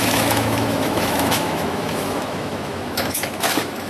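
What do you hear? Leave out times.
Steady street-traffic noise with a low engine hum.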